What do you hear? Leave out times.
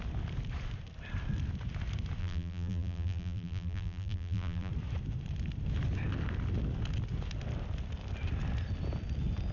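Wind buffeting the microphone in gusts, rising and falling, over a small twig fire crackling with scattered sharp pops.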